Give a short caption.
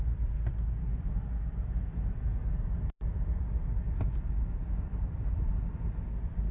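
Steady low rumble of a Peugeot 508 estate cruising at about 100 km/h, heard from inside the cabin: road and engine noise.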